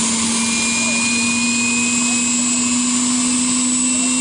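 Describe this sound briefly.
Cessna Citation Sovereign's Pratt & Whitney Canada PW306C turbofan spooling up during engine start, with a steady rush of air. A low hum and a high whine climb slowly and evenly in pitch as the engine gathers speed.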